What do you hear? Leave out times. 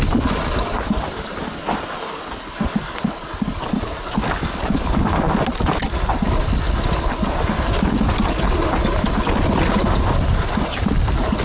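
Mountain bike clattering and rattling down a rough trail.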